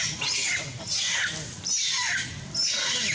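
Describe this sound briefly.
Long-tailed macaque screaming in distress while another macaque pins and bites it.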